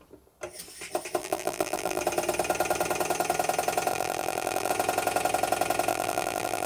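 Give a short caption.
Vintage toy steam engine running fast on compressed air with a rapid, even beat.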